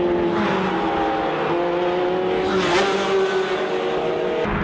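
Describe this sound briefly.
Ferrari 360 Challenge Stradale V8 engines accelerating hard through the gears. The pitch climbs and drops abruptly again and again at the upshifts, with sharp cracks at several of the shifts.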